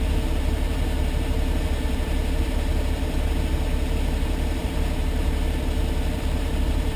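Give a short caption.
Heavy truck's diesel engine idling steadily, heard from inside the cab, with a strong low rumble.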